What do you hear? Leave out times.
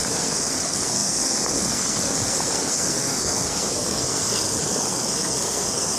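Cicadas singing in the riverside trees: a steady, high-pitched chorus drone.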